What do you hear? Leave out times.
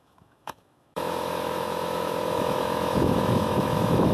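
Pneumatic nailer shooting nails into a wooden-looking corner trim board on house siding: a series of separate sharp cracks, a few of them loud with a short hiss of air.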